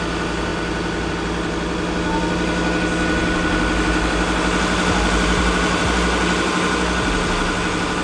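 4WD ute's engine running at a steady, even pitch while driving on sand, heard from out of the open window, with wind rumbling on the microphone.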